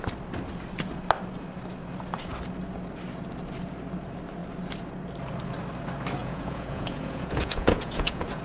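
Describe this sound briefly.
Bakery work sounds over a low steady machine hum.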